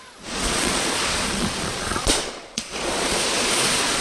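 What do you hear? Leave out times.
Aerial fireworks bursting overhead.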